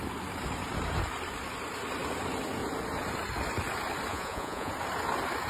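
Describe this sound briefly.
A KamAZ truck driving through deep snow, its engine and tyres making a steady rumble, mixed with wind noise on the microphone.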